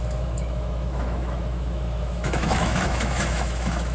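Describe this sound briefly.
John Deere excavator's diesel engine running steadily while its arm tears into a wooden house. Timber and debris crunch and crack in bursts.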